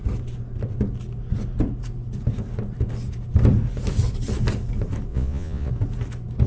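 Gloved hand wiping and brushing plastic shavings off the inside wall of a plastic IBC tote around a freshly cut hole: scattered rubbing, scraping and light tapping, with one louder knock about three and a half seconds in, over a steady low hum.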